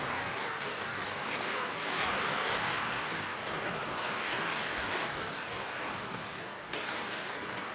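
Ice hockey skates carving and scraping on the ice, a steady rushing hiss that swells and eases as players skate up the rink. A couple of sharp clacks come about a second in and again near the end.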